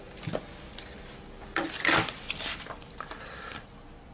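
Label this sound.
sandpaper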